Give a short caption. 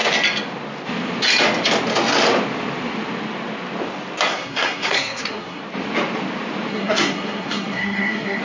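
Metal tongs and baking trays clattering in a run of sharp knocks and scrapes as freshly baked rolls are taken out of a convection oven, over a steady low hum.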